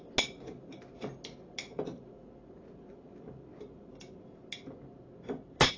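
Irregular sharp clinks and clicks of a metal utensil against a glass jar, digging out coconut oil that has set hard from the cold. The loudest clinks come at the very start and near the end.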